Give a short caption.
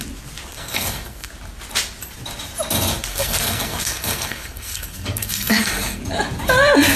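Puppy whimpering.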